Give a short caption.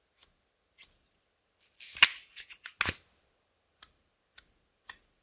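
Sharp clicks and snaps of hard plastic makeup packaging being handled and opened: a mascara tube and a small cosmetic jar.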